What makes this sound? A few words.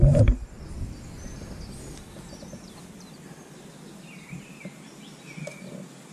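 handling noise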